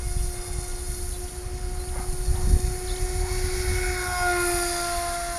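Electric RC model plane's 2200Kv brushless motor and 5x5 inch propeller running in flight, a steady whine that swells louder and drops slightly in pitch about four and a half seconds in as the plane passes. A low rumble on the microphone, loudest at the start.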